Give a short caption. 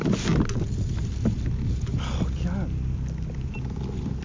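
Muffled, indistinct speech over a steady low rumble.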